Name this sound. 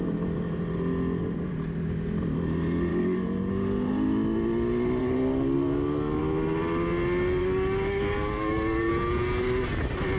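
motorcycle engine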